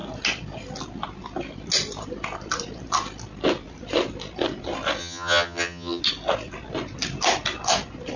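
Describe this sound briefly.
A person chewing a mouthful of fried rice and chicken curry eaten by hand.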